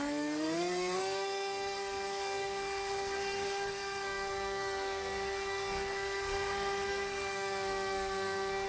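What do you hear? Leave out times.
Radio-controlled airboat's motor and air propeller, heard from on board: a loud, steady whine that rises and falls in pitch as the throttle is worked.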